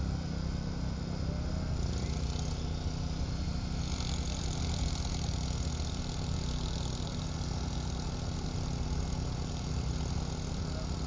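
Corded electric rotary hammer running with its bit driven into gravel, giving a dense, steady hammering hiss over a steady low hum.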